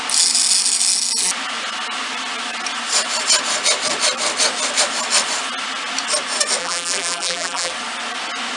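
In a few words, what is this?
rasp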